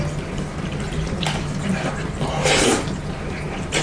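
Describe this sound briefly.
A man slurping wide noodles in broth from a bowl.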